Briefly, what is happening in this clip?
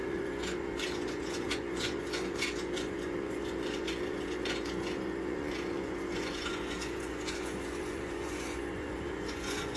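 Small wood lathe running with a steady, slightly pulsing motor hum while a turning tool scrapes against the spinning wooden bat blank, which runs with a wobble; the scraping comes and goes.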